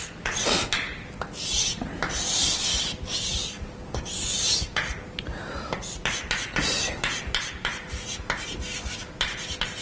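Chalk writing on a blackboard: hissy scratching strokes in the first few seconds, then a run of sharp, irregular taps as the chalk hits and lifts off the board while letters are written.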